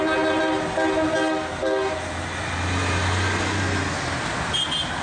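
Tractor-trailer air horn blowing a long, chord-like blast, broken briefly a couple of times and stopping a little under two and a half seconds in, over steady heavy highway traffic. Afterwards a truck's low engine drone passes underneath.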